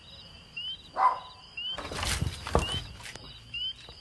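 Crickets chirping steadily in an evenly repeating pattern. A dog barks once about a second in, and a short rattling clatter with sharp knocks comes about two seconds in, the loudest sound here.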